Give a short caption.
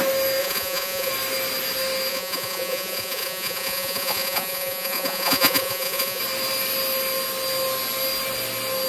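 Vacuum cleaner running steadily, a high motor whine over rushing airflow, with a few faint clicks.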